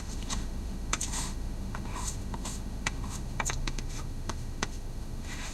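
Eating noises: chewing with scattered small mouth clicks and smacks, over a steady low hum.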